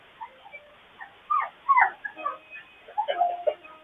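Young puppies whining and squeaking in short cries that slide up and down in pitch. In the second half a few steady held notes come from the children's toy keyboard the puppy is pawing. All of it is heard through a home security camera's thin microphone.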